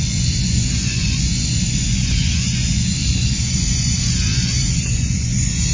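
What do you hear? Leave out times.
Electric nail drill (e-file) running at high speed, a small bit working along the nail and cuticle: a steady high whine over a low hum.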